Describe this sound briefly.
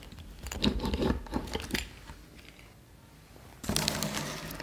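Pizza wheel cutter rolling through a baked pizza, crunching and scraping through the crust in a series of uneven strokes.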